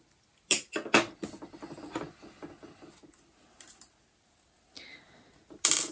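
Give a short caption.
Runs of quick, light clicks from a small Allen driver working a set screw into the rotary's drive piece. Four louder knocks come from the metal rotary body and tools being handled on a wooden table.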